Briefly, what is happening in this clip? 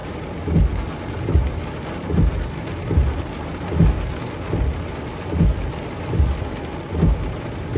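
Rain on a parked car.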